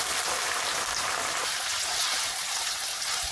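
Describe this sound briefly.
Chopped green onion and minced pork sizzling in hot oil in a wok, stirred with chopsticks.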